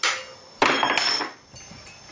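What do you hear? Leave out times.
Scattered sharp knocks from handling a motorcycle wheel and knobbly tyre on a wooden workbench.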